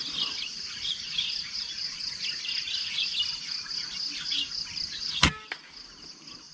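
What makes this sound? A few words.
air rifle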